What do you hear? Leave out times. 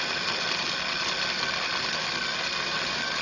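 Steady mechanical whine of small electric motors and gearing.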